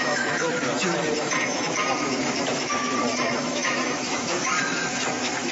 Ernst-Reuter-Platz, Monheim am Rhein, Deutschland - Listen Ernst Reuter Platz - excerpt of world listening day 22
A project in cooperation wth Radio Rakete - the internet radio of Sojus 7.
soundmap nrw - topographic field recordings and social ambiences
18 July 2022, 17:00